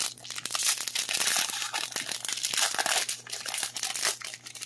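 Foil wrapper of a Pokémon card booster pack being torn open by hand, the foil crinkling and crackling as it rips.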